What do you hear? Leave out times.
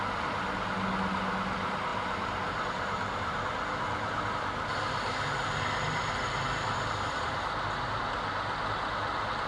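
Metal lathe running steadily, spinning a turned steel steam-nozzle body between the chuck and the tailstock centre. Before that, a few light metallic clinks.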